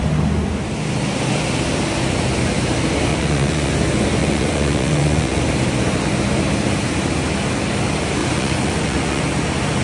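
Tour boat under way at speed: a steady low drone of its engines under the loud rush of the wake churning and foaming behind the stern.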